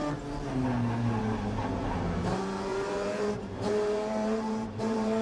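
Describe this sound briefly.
1982 Mazda RX-7's rotary engine heard from inside the stripped race cabin, revving hard and climbing in pitch through the gears. The pitch drops sharply at each shift or lift for a corner.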